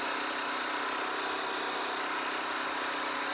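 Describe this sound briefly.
Small engine of a ride-on tracked pesticide sprayer running steadily at high speed.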